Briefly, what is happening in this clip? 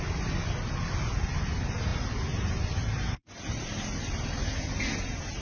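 Steady road traffic noise, broken by three brief sudden dropouts.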